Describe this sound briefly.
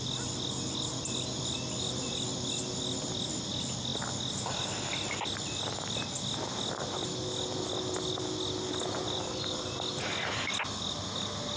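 A dense chorus of crickets and other insects chirping steadily, high-pitched with a rapid, even pulsing.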